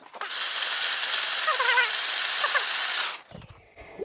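Loose LEGO pieces rattling against each other and the plastic walls of a stack of 3D-printed sorting trays as the stack is shaken to sift the small pieces down through the screens. The rattle runs steadily for about three seconds and stops shortly before the end.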